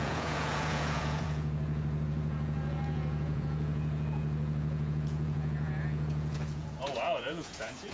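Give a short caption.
Diesel locomotive's engine running with a steady low hum.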